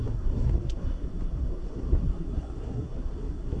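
Honda NC750X motorcycle cruising at steady speed: a steady low rumble of wind on the microphone and road noise, with one faint tick about a second in.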